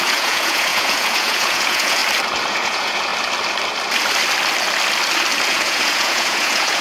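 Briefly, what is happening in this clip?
Small forest brook running steadily, water splashing as it spills over rocks into a shallow pool.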